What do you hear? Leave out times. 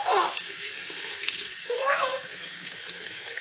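Bathroom faucet running steadily, a thin stream splashing into a sink basin.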